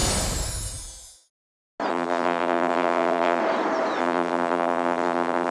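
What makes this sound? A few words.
golf shot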